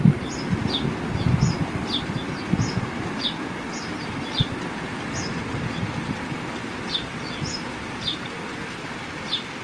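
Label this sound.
bird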